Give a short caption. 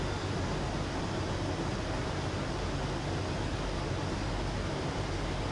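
Beijing Metro SFM04 subway train running through a tunnel, heard from inside the car: a loud, steady running noise with a strong low rumble.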